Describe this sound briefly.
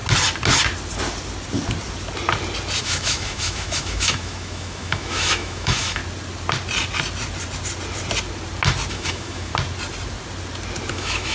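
Soft pastel being worked onto textured watercolour paper: faint scratchy strokes from a pastel stick and rubbing from fingers blending it, with small taps. A low steady hum lies underneath.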